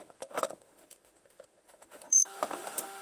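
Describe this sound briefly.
Metal parts and hand tools clicking, clinking and knocking while a Makita 1902 electric planer is dismantled on a wooden bench.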